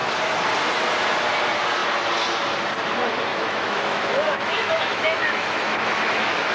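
A steady, loud rushing roar of traffic or engine noise, with indistinct voices of people gathered around a car.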